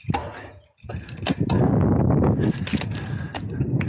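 Gravel bike rolling over cracked, patched asphalt: a steady tyre and road rumble with sharp knocks and rattles as it hits bumps, starting about a second in after a near-silent moment.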